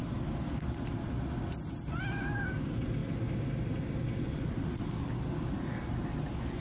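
A cat meows once, a short, slightly rising-and-falling call about one and a half seconds in, just after a brief hiss-like noise. A steady low rumble runs underneath.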